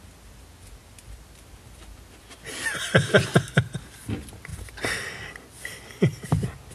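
A Rottweiler's paws and claws on a tiled floor as it walks up, heard as a quick run of clicks and knocks about two and a half seconds in and a couple more later. Before that it is nearly silent.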